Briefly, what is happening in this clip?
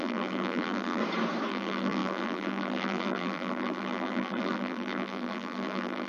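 Steady background hum and hiss with no speech, even throughout.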